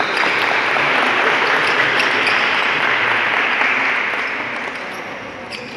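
Spectators applauding, a dense patter of claps that fades away over the last two seconds.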